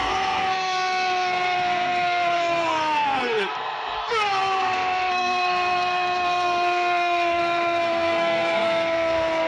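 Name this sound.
commentator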